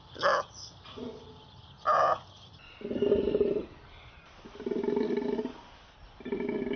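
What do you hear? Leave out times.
Takin (Budorcas taxicolor) calling.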